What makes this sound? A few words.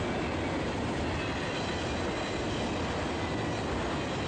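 freight train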